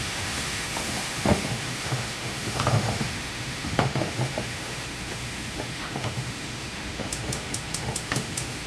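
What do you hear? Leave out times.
Butter and soy-sauce sauce sizzling in a frying pan.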